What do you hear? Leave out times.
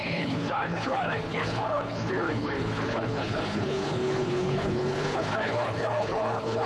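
Ford Falcon XY GT's V8 held at high revs through a burnout, tyres spinning and squealing, the engine note wavering up and down.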